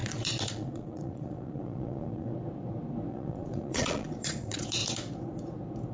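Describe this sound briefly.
Spring-loaded desoldering pump (solder sucker) being cocked and fired over the pins of a circuit board's power IC.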